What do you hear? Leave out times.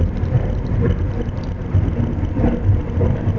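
Moving city bus heard from inside: a steady low engine and road rumble, with scattered short knocks from the bus body.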